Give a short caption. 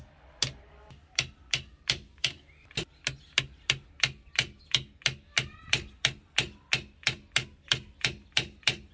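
A hammer tapping a pin punch, held in pliers, to drive a pin out of an antique revolver's frame.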